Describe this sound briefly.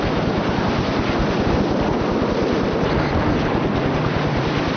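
Steady rushing noise of large ocean waves breaking, a continuous surf sound with a deep rumble underneath.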